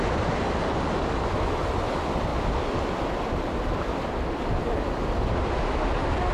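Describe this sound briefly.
Sea surf washing onto a beach, with wind rumbling on the microphone.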